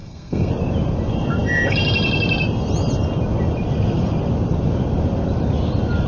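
Birds calling over a steady background hiss, starting abruptly just after the start. A rapid trilled call comes about one and a half seconds in, a quick high whistle rises and falls just after it, and more high calls come near the end.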